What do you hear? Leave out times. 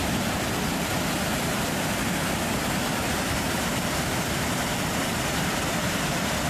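Jiktang Falls, a wide, low curtain waterfall, pouring over its rock ledge: a steady, loud rush of falling water.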